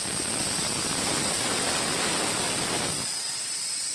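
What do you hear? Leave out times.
Compressed air hissing steadily into a marine diesel cylinder head, used to test its lapped intake and exhaust valves for leaks.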